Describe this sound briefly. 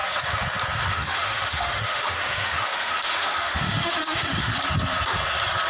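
Automatic double-die paper dona (bowl) making machine running, its 1 HP electric motor giving a steady hum. Irregular low thuds and occasional sharp clicks sound over it.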